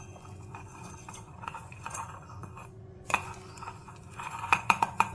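A steel spoon scraping and clinking against a stainless-steel bowl and a mixer-grinder jar as roasted masala is spooned from one into the other. The strikes are soft at first, then come as a few sharp clinks in the second half.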